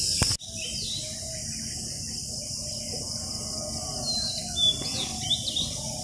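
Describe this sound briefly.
Steady, high-pitched chorus of insects.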